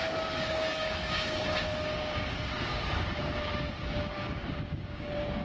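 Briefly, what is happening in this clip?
Boeing 777-300ER's twin GE90-115B turbofan engines at takeoff thrust.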